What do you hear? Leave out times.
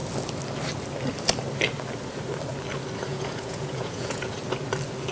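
A bite into a black bean veggie burger on a bun.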